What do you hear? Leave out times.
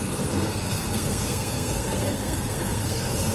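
Caterpillar 568 forest machine's diesel engine running at working speed with a steady drone while the machine swings and handles logs with its grapple.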